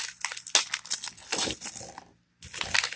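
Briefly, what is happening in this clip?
A plastic bag crinkling and small vintage buttons clicking against each other and the table as a lot is tipped out and spread by hand.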